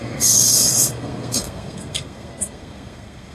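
A short hiss lasting well under a second, about half a second in, then a few faint light ticks.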